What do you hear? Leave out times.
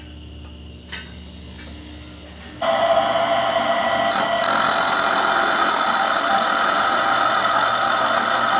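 Abrasive chop saw cutting through a steel pipe. A few light metal clicks come as the pipe is set in the vice.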